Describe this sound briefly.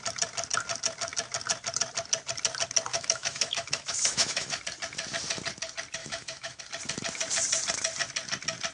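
Homemade Stirling engine running and driving its water pump, its moving parts making a rapid, even clicking rhythm.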